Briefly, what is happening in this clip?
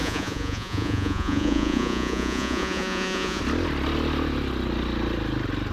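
KTM dirt bike engine running under load at low, shifting revs as the bike climbs a steep, rocky trail.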